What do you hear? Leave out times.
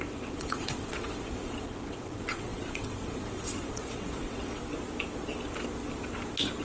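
A person chewing and biting into pizza close to the microphone: soft mouth sounds with many small scattered clicks, and a few sharper ones.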